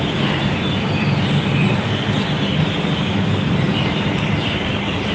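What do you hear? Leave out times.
Steady background ambience: an even hum and hiss with no distinct events.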